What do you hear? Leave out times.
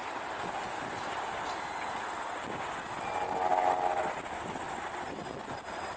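Passenger train of private railroad cars passing at a distance, a steady rumble mixed with highway traffic.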